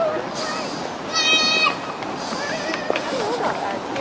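A young child's high-pitched call, one flat note held for about half a second around one and a half seconds in, with faint children's voices in the background.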